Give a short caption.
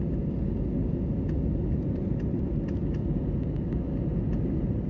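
Steady cabin noise of an Airbus A320neo climbing after takeoff: a loud, even rumble of its Pratt & Whitney geared turbofan engines and airflow, with a steady hum running through it.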